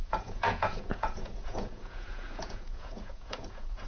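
Wooden chair frame clicking and knocking irregularly as a loose glued joint is worked back and forth by hand to pull it apart.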